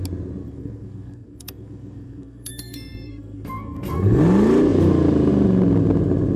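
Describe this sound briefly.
Car engine revving.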